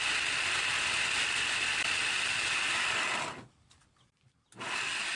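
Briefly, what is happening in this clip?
Electric motor of a homemade coconut grater running its V-belt pulley drive.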